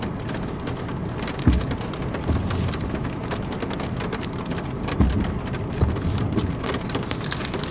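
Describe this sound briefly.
Rain falling steadily on a car's roof and windows, heard from inside the cabin, with a few scattered louder taps.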